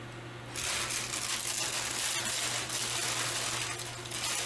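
Candy packaging crinkling and rustling as it is handled, starting about a second in: a dense run of small crackles.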